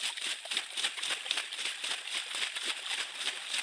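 Hands scooping and flinging muddy water out of a shallow stream pool, a quick, irregular run of splashes and slaps, several a second, as the pool is bailed out to get at crabs.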